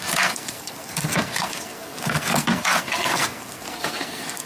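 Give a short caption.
Knife and fork clinking and scraping against a metal pan as cooked ribs are cut apart, a string of short sharp clicks.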